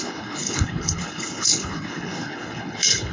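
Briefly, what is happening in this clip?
Light clicks and rattles of whole spices (cloves, peppercorns, cardamom pods, cinnamon) being picked off a plastic tray and dropped into a metal bowl of raw mutton.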